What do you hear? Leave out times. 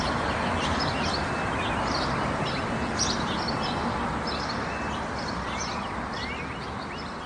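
Steady rush of river rapids.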